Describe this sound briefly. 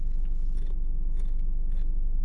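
Crunching and chewing a crisp chip.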